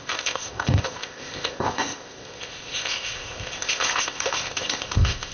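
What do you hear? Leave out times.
A paper label sticker being peeled off the tread of a new motorcycle tyre: irregular crinkling and tearing rustles with a few soft knocks from handling the tyre.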